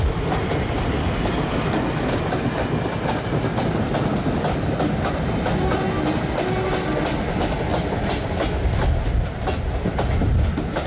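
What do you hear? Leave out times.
Diesel locomotive hauling a train of freight wagons and brake vans past close by: steady engine rumble.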